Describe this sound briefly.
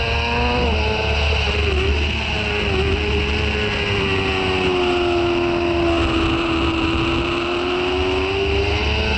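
Sport motorcycle engine at high revs on track, its note climbing and falling with the throttle and gear changes.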